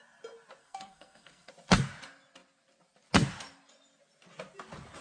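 Bostitch pneumatic coil nailer firing nails into pine pallet boards: two sharp shots about a second and a half apart, with faint clicks and knocks of the tool and boards between them.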